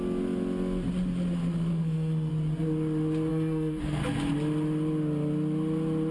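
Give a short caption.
A Hyundai Excel race car's four-cylinder engine, heard from inside the cabin, running hard under load.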